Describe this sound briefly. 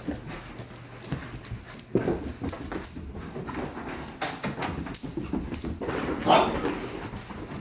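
Two husky puppies play-fighting, growling and whining in irregular bursts.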